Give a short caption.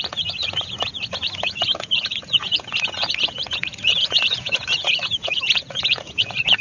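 A flock of baby chicks peeping nonstop, many high chirps overlapping into a steady chorus.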